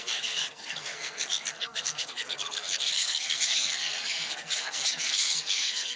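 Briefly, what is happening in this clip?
A large flock of gulls calling over and over, a dense overlapping chorus of high cries, as they crowd in around a boat to be fed.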